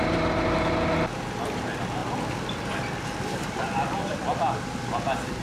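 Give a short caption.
A motor engine running steadily and loudly.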